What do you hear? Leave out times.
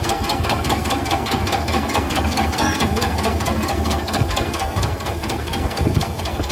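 Tractor-driven multi crop cutter (chaff cutter) running as it chops paddy straw, its cutter head clattering in a rapid, even rhythm over the steady low running of the Mahindra 265 DI Power Plus tractor's diesel engine. The engine is held at a low speed of about 1000 rpm.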